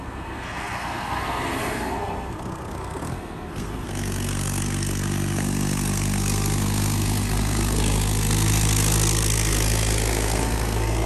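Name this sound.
truck engine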